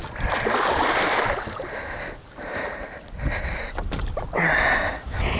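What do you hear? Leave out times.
Lake water lapping and splashing against the side of a small fishing boat in uneven washes, with a few light clicks and knocks.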